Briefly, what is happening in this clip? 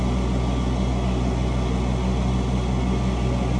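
Engine of a Dingo compact utility loader idling steadily, an even mechanical drone with a constant pitch.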